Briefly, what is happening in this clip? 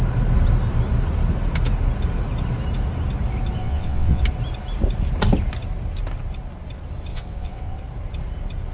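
Steady low rumble of a car driving slowly, its engine and tyres heard from inside the vehicle.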